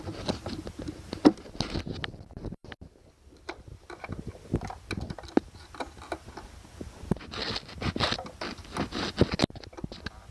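Hands working a small locking pin in the linkage of a 1999 Honda 8 hp four-stroke outboard: irregular small clicks, taps and scrapes, with a longer stretch of scraping about two-thirds of the way through.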